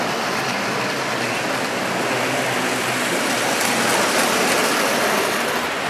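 O gauge three-rail model passenger trains rolling on metal track: a steady rolling noise that swells to its loudest as a train passes close about three and a half to four and a half seconds in, then eases off.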